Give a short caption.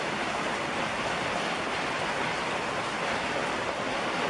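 Rain falling steadily on trees and a wooden deck, an even hiss that does not change.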